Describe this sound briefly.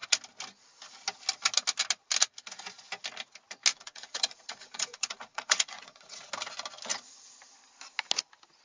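Irregular clicking and snapping of the plastic dashboard fascia on a VW T5 Transporter as it is pried loose by hand around the heater controls, its clips giving in small clusters of sharp clicks.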